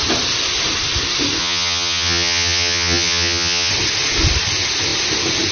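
Exo Terra pump-action pressure mister spraying a fine mist, a faint steady hiss that grows slightly louder about one and a half seconds in.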